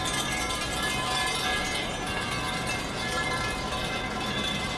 Bout du quai rive neuve, Marseille, France - laisser trainer partie1
pour cinq tuyaux de cuivre trouvés dans les rues
pour cinq marcheurs / traineurs jusqu’au tournis
cinq cercles tracés à la craie, sur ce damier en friche
pour un enregistreur numérique au centre des cercles
pour la semaine FESTIVAL à Marseille
avec par ordre de tuyau; r.g, v.h, v.c, a-l.s, e.v
May 2013